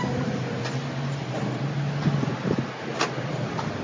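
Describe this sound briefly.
Steady low hum of distant road traffic.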